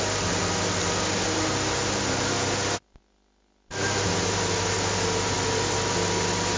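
Steady hiss with a faint low hum underneath. The hiss drops out for about a second a little before halfway, leaving only a low rumble, then comes back.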